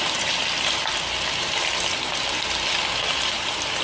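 Meatballs frying in hot grease in a nonstick skillet: a steady sizzle with scattered small crackles and pops.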